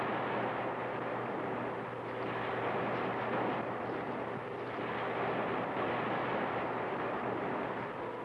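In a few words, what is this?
rumble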